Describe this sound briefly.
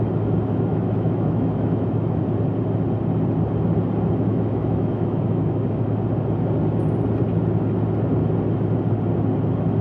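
Steady cabin drone of a Bombardier CRJ700 regional jet in flight, heard inside the cabin: the rear-mounted GE CF34 turbofans and the rushing airflow make an even, unchanging roar with a low hum underneath.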